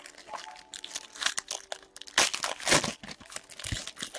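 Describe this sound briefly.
Foil wrappers of basketball card packs crinkling and tearing as the packs are handled and ripped open.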